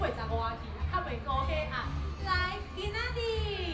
Beitou, Taipei City - Community party
Community party, Children playing in the park, Park next evening activities, Sony PCM D50 + Soundman OKM II
Beitou District, Taipei City, Taiwan, 2 September 2013